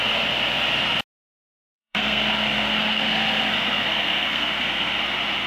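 Fendt 924 tractor's six-cylinder diesel engine running steadily while pulling a six-furrow plough. The sound cuts out completely for just under a second about a second in, then returns with a steady low hum.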